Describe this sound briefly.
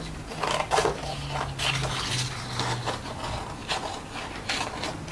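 Scissors cutting thin white card: an irregular run of short snips and scrapes as the blades close through the card, over a faint low hum.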